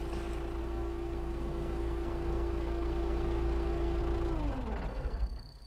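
A motor vehicle passing on a wet road: a low engine rumble and tyre hiss with a steady tone that drops in pitch as it goes by, about four and a half seconds in. The sound then falls away abruptly.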